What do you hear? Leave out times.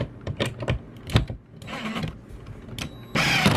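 Several knocks and clicks.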